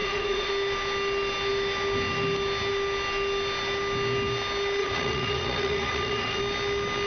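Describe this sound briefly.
Boeing 737-300 flight-deck noise during the landing rollout: a steady rush of engine and airflow noise with a constant hum over it, unchanging throughout.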